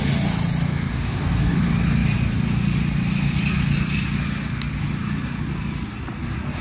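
Russell's viper hissing: a loud, breathy hiss that breaks off about half a second in, then a fainter hiss, over a steady low rumble.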